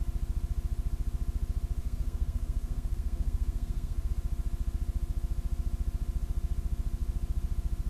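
Steady low electrical hum with a buzzy series of overtones and a fast, even flutter: mains hum on a tape's audio track with no programme sound.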